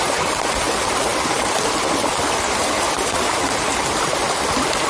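Small muddy stream running steadily over shallows, a continuous even rush of water. A few faint clicks stand out now and then.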